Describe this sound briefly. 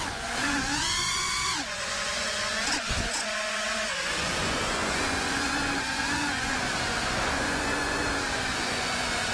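Brushless motors of an FPV racing quadcopter whining over rushing wind.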